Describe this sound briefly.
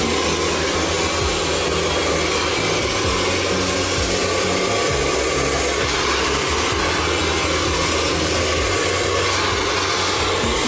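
Handheld hair dryer blowing steadily, its loudness swelling a little now and then as it is moved about the hair.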